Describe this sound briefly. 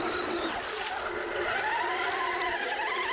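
Lipo-powered 6x6 RC truck's electric motor and drivetrain whining under load as it drives through mud and water, the pitch rising and falling with the throttle.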